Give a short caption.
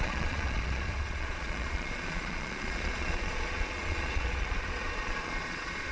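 Helicopter rotor and turbine engine running steadily while hovering, heard from inside the cabin at the open side door, with a thin high whine over a deep rumble.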